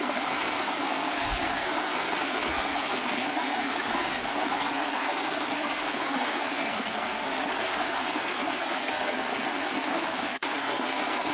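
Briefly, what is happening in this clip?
Shallow rocky stream rushing steadily over stones and small cascades.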